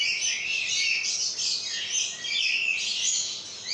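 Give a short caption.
Birds chirping and squawking almost without pause, a dense chatter of quick high calls.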